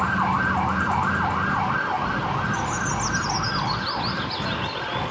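Police car siren sounding a fast rising-and-falling yelp, about two sweeps a second, over the rumble of traffic. It cuts off suddenly near the end.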